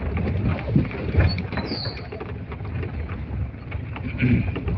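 Open safari jeep driving over a rough dirt forest track: the engine rumbles along with repeated knocks and rattles from the bumps. A single short high chirp sounds about two seconds in.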